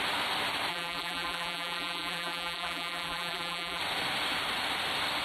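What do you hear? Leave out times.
Steady engine and road noise of a truck driving at highway speed, heard from inside the cab.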